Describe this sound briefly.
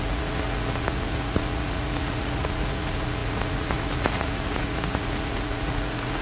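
Steady electrical hum and hiss with scattered faint clicks and pops: the background noise of an old film soundtrack transfer.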